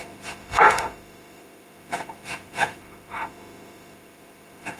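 Chef's knife slicing an onion into rings on a bamboo cutting board: one sharp knock of the blade hitting the board about a second in, then a few softer cuts and taps.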